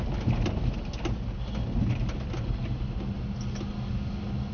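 Inside the cab of a 1992 Daihatsu Hijet S83P mini-truck on a gravel track: the 660cc three-cylinder carbureted engine is running over the rumble of tyres on gravel, with scattered clicks and rattles. About three seconds in, a steadier engine note comes up.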